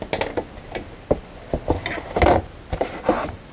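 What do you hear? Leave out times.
Paper and card being handled and slid across a metal-railed board cutter on a workbench: rubbing and scraping spells early on, scattered clicks, and sharp metal knocks from the rule and cutter rail.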